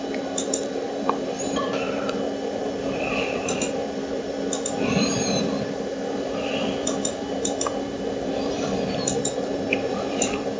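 Computer mouse button clicking a few times, each a sharp press-and-release pair, over a steady low hum.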